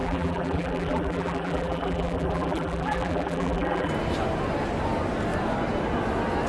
Sound of the machines that check the tickets, the international train to Düsseldorf is announced, walk to the platform, the train arrives. Test how the sound changed after seven years and a new station hall.
Recorded with DR-44WL.